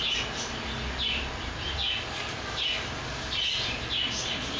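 Purple sunbird chirping: short, high, slightly falling chirps, about ten of them at an uneven pace of one or two a second.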